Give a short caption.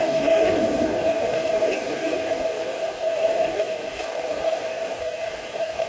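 Underwater sound in a swimming pool.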